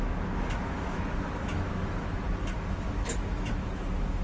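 Steady city street traffic with a low rumble and a few faint clicks.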